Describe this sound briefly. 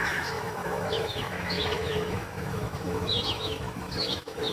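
Birds chirping.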